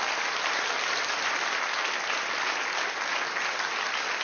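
A theatre audience applauding: dense, steady clapping from many hands.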